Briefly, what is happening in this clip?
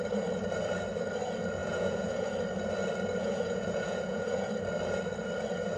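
Hand-turned stone quern (chakki) grinding dal, a steady unbroken grinding of stone on stone.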